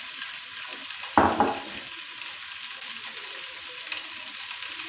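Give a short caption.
Oil sizzling in a nonstick frying pan as spice-coated boiled eggs shallow-fry, a steady faint hiss.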